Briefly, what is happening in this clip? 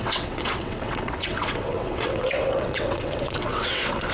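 Two people eating mutton biryani by hand close to the microphone: chewing, lip smacks and many small sharp clicks and light crunches all through.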